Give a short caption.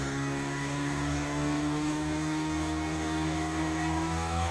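Makita MEM427 four-stroke 27 cc brush cutter engine held at high revs, its pitch creeping slowly upward.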